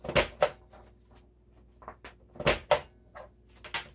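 Corner-rounder punch on a Fiskars Boxmaker snapping through paper as the corners of an envelope blank are rounded: sharp clicks, the loudest in two pairs, one near the start and one a little before three seconds, with fainter clicks and paper handling between.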